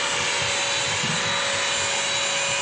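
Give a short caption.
BISSELL CrossWave wet/dry vacuum running steadily while it is pushed across wet tile: an even rushing suction noise with a constant hum-like tone.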